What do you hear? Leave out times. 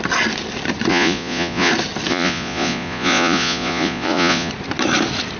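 French fries being piled and shifted on a wooden board with wooden utensils and fingers.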